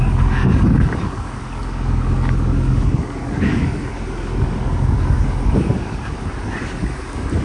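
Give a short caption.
A 2021 Audi SQ5's 3.0-litre turbocharged V6 idling, its low exhaust rumble heard close to the tailpipes.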